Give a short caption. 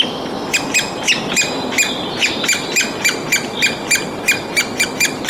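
Three-toed woodpecker nestling begging from inside the nest hole to be fed.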